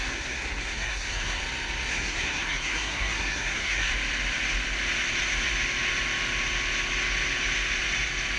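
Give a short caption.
Engine of a 250 cc four-stroke racing kart heard from onboard, its note rising and falling again and again as the kart speeds up and slows for corners.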